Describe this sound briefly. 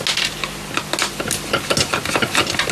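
Small screwdriver turning screws out of a plastic toy duck's housing: a run of irregular light clicks and ticks of metal on plastic, a few of them sharper.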